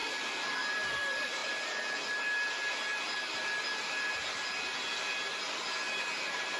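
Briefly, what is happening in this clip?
Handheld leaf blower running flat out: a steady rush of blown air with a high motor whine held on one pitch.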